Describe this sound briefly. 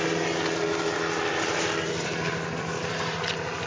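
Helicopter running steadily overhead, an unbroken engine and rotor hum.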